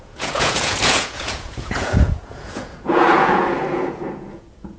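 Plastic wrapping rustling and crinkling in two stretches as an integrated amplifier is pulled out of its plastic bag, with a short dull thump about two seconds in.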